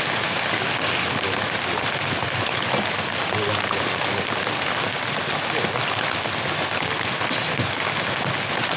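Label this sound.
motorcycle engine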